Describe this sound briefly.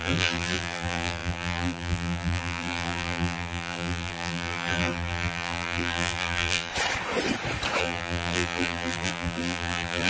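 Running noise of a fast passenger train, heard at an open window: wheels rumbling and clattering irregularly over the rails, with wind rushing across the microphone.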